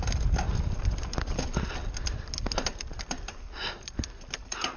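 Mountain bike rolling fast down a rough dirt trail: wind rumbling on the camera microphone, with a rapid rattle of clicks and knocks from the bike and the stony ground. The rumble and rattle ease off about halfway through as the bike slows.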